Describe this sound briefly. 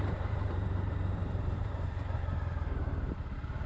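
Bajaj Dominar 400's single-cylinder engine running steadily at low road speed, heard from on the motorcycle.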